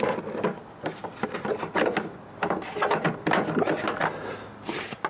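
A snowblower's plastic pulley cover being worked loose and pulled off: irregular knocks, clacks and rattles in clusters, with a short scrape near the end.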